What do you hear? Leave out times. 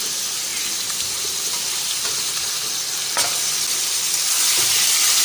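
Prawns, onions and chopped tomatoes sizzling in hot mustard oil in a steel kadai, stirred with a steel spatula.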